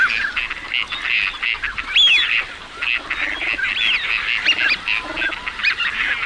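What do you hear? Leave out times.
A flock of teal ducks calling: a dense, continuous chorus of many overlapping short, high-pitched calls.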